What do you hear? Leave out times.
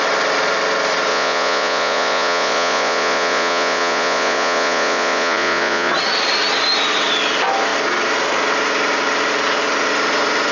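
John Deere 333G skid steer's diesel engine running steadily while its hydraulics drive the Titan tree spade's blades into the ground to dig a hole.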